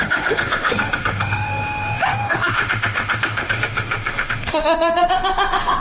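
High-pitched cackling laughter in fast, even 'hi-hi-hi' pulses, about eight a second, the cackle of the kuntilanak ghost; the pitch climbs from about four and a half seconds in.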